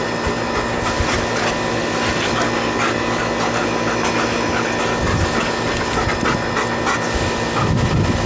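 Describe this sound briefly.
Large shepherd dog panting close to the microphone over a steady hiss.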